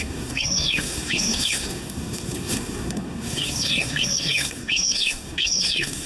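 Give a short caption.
Wedge-tailed eagle chicks begging in the nest.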